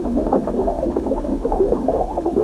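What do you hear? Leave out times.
Steady underwater bubbling and gurgling, dense and unbroken, with a low steady hum beneath it.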